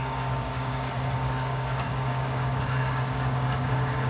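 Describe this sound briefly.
Diesel locomotive engine running at a steady pitch, growing steadily louder over the whole stretch.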